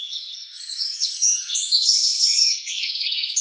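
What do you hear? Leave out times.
Outdoor nature chorus of many high-pitched bird chirps and rapid trilling calls, dense and uneven throughout.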